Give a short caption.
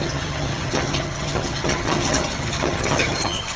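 Grain truck with a drawbar trailer driving over harvested stubble: its engine runs under a steady rattle, with many irregular knocks and clatters from the truck and trailer bodies jolting over the uneven ground.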